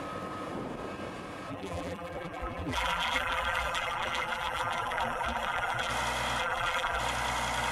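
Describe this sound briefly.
Heavy tractor engine pulling a mounted drainage tile plow.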